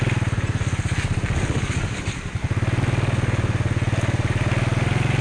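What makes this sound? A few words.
motorcycle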